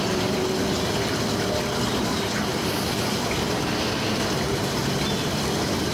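Steady light rain falling on a flooded street and standing water, with a faint low hum in the background.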